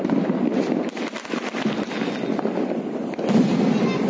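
Diwali fireworks crackling: a dense, continuous run of small pops and cracks, swelling louder about three and a half seconds in.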